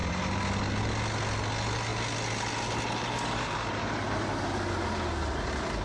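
M5 High Speed Tractor driving past on its tracks, its engine running steadily under load.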